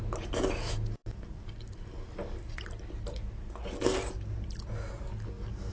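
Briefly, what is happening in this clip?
Close-miked wet eating sounds: fingers squishing soft khichuri and a mouth chewing it.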